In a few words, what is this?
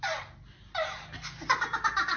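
laughter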